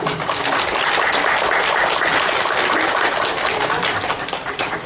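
Audience applauding, a dense patter of many hands clapping that thins and fades toward the end.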